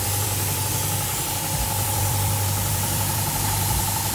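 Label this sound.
engine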